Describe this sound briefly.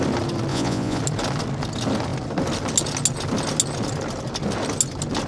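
Speed Astir glider's single main wheel rumbling over grass during the ground roll after landing.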